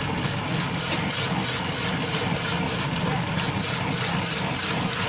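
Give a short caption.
Electric ice-shaving machine running, its rotating blade shaving a block of ice: a steady grinding noise over a low motor hum.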